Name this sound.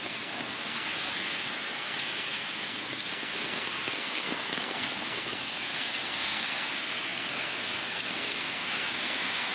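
rain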